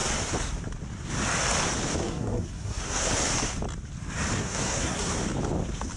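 Wind rushing over a helmet-mounted camera's microphone together with the sit-ski's runners hissing and scraping over snow. The noise swells and fades about every second and a half as the skier carves from turn to turn.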